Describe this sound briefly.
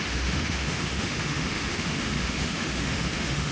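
BMW 1M's twin-turbo straight-six running at speed on track. It is heard through a camera mounted on the outside of the car, under a steady rush of wind and road noise over the microphone.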